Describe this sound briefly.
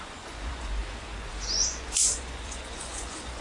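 Small birds chirping in short, scattered calls.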